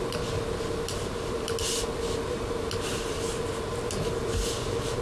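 Scattered faint clicks from a computer mouse and keyboard in use, a dozen or so spread unevenly with a cluster near the end, over a steady faint hum.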